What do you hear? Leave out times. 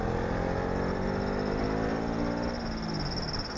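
Motorcycle engine pulling through the gears at road speed, with steady wind rush on the microphone.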